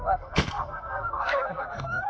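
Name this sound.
geese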